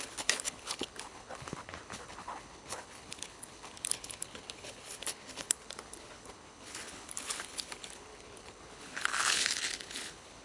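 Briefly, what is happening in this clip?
Knife whittling wood in scattered scraping clicks.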